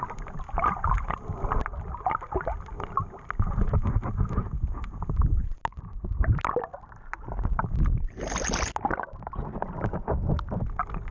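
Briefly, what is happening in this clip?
Muffled underwater sound picked up by an action camera in a waterproof housing as a snorkeler swims over a reef: low rumbling water movement with many small clicks and knocks. There is a brief higher hiss late on.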